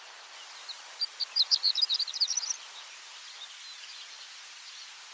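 Horned lark (shore lark) giving a quick jumble of high, chirping notes that climb a little toward the end, starting about half a second in and lasting about two seconds. A few faint notes follow over a steady background hiss.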